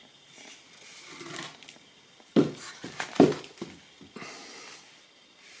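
Handling noises: rustling, with two dull knocks about a second apart roughly two and a half seconds in, followed by smaller knocks and more rustling.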